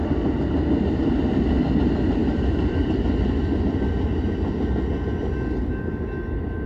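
Amtrak California Zephyr's bilevel Superliner passenger cars rolling past on the rails: a steady rumble that slowly fades as the end of the train goes by.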